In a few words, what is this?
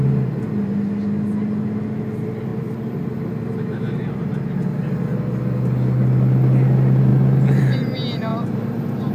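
bus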